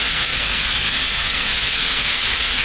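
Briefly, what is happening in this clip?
N gauge model trains running on the layout's track.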